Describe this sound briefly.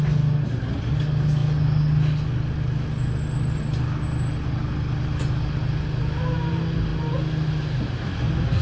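Wright Streetlite single-deck bus's diesel engine idling steadily.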